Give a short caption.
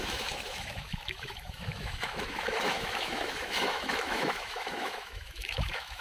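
Shallow floodwater sloshing and splashing as people wade through it and plunge bamboo polo fish traps down into it, with scattered sharper splashes.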